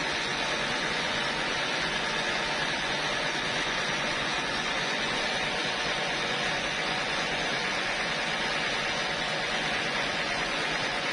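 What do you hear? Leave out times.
Band sawmill's drive running steadily.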